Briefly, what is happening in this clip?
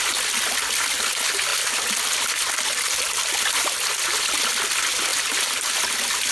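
Steady trickling and splashing of water from a small garden pond fountain and statue spout falling onto the surface of a koi pond.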